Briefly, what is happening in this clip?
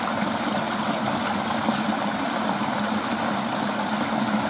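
Shallow stream rushing and splashing over rocks, a steady unbroken rush of water.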